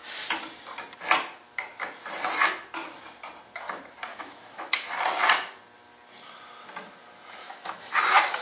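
Wooden model parts rubbing and scraping against each other and the bench as they are handled and fitted together, in a series of irregular short scrapes. Longer scrapes come about four and a half and seven and a half seconds in, and a sharper one near the end.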